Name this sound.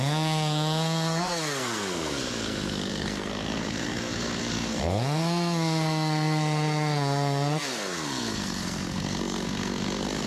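chainsaw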